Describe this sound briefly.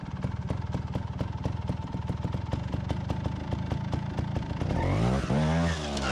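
Beta trials motorcycle engine running at low revs.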